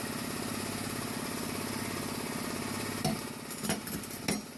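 Sandblasting cabinet running: a steady hiss of abrasive blasting over the drone of the machinery. A few sharp knocks come about three to four seconds in, and the noise drops a little just before the end.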